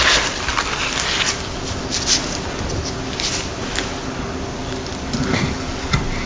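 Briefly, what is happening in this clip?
Gloved hands pressing and patting a paper towel to blot orange slices, a soft papery rustle.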